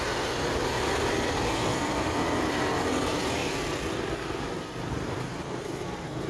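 Road traffic noise, steady at first and fading away over the second half.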